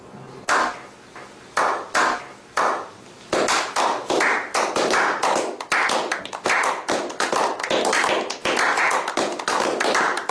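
A small group hand-clapping a slow clap. A loud sharp hit comes first, then a few single claps about a second apart. From about three seconds in, more hands join and the clapping quickens into steady applause, which cuts off suddenly near the end.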